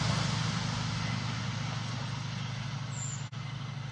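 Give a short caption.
Chiltern Railways passenger train, a Mk3 driving van trailer at the front and a Class 68 diesel locomotive pushing at the rear, approaching and passing beneath at speed.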